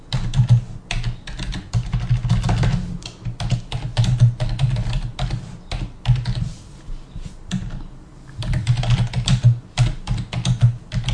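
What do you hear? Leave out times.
Typing on a computer keyboard.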